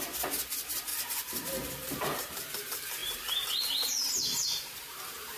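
A cooking spoon scrapes and knocks against a pot while shredded chicken is stirred, with one sharp knock about one and a half seconds in. Near the middle a bird chirps a quick run of short, high notes that step upward.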